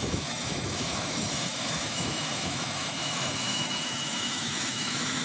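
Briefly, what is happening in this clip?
Bell 206 JetRanger III helicopter running on the ground, its Allison 250 turboshaft giving a steady high whine over the rush of the turning rotor.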